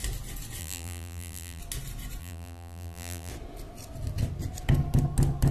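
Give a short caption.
A metal scraper blade scraping rust and caked dirt off the rusted steel body of an air stapler: first a steady scratching.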